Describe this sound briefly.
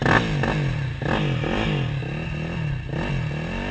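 Dirt bike engines revving up and down as the bikes pick through a rutted, rooty climb.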